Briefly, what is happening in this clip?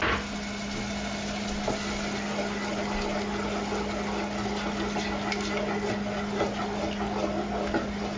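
Onion and spice paste sizzling as it fries in a saucepan on an electric stove, stirred with a spoon, with a few sharp clicks of the spoon against the pan. A steady low hum runs underneath.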